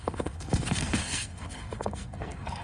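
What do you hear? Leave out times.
A golden retriever moving close by in snow: a scatter of small crunches and scuffs.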